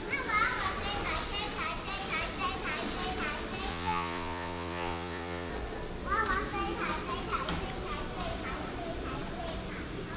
斗六火車站, Douliu City - walking in the Station
walking in the Station